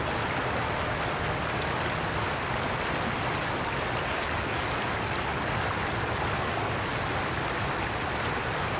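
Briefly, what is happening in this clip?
River water flowing and rippling over rocks in a shallow riffle, a steady rushing without distinct splashes.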